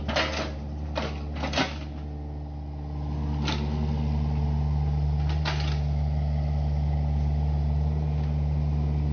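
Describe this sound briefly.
Yanmar mini excavator's diesel engine running steadily under hydraulic load, with bursts of clattering knocks as the bucket digs into and drops loose soil.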